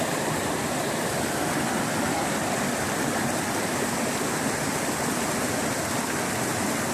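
Water from a small waterfall tumbling over boulders in a series of cascades: a steady, even rush.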